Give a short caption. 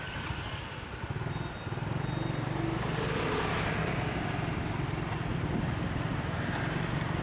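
A vehicle engine running steadily amid outdoor noise.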